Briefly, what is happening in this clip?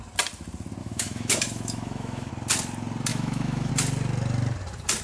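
Machetes chopping into bamboo culms.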